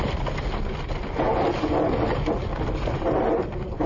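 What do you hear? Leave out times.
A car skidding off the road and running over rough grass, heard from inside the car.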